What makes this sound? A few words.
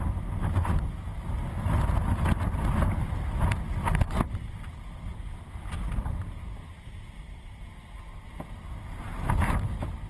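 wind noise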